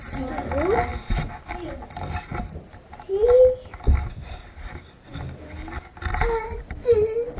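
A young child's wordless vocal sounds, short babbling calls and hums, with handling noise from a hand-held action camera on a selfie stick. A sharp knock sounds just after the start.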